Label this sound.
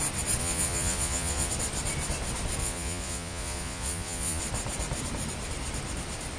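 pencil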